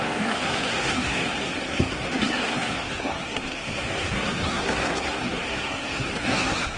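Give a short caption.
Small Lake Superior waves lapping and splashing against a sandstone shore ledge.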